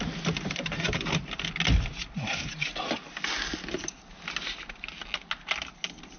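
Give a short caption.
Plastic interior trim around the centre console and navigation unit of a 30-series Toyota Prius being worked loose by hand: a busy run of small clicks and rattles, with a couple of louder knocks, as the panels are pried and the clips let go.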